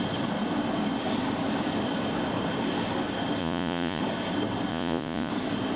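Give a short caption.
Train pulling away and gathering speed.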